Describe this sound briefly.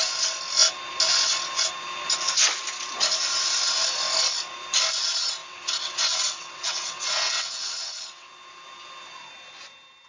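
Robust wood lathe spinning a PVC pipe coupling while a turning tool cuts the plastic into long stringy shavings.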